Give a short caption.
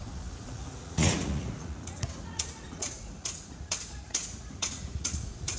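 A basketball bouncing on an outdoor hard court.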